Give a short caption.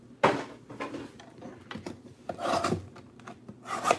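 Cardboard trading-card hobby boxes and their plastic wrap being handled and opened: irregular rubbing, scraping and tearing with short sharp taps.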